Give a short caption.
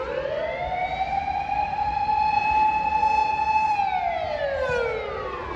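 Fire engine's siren wailing.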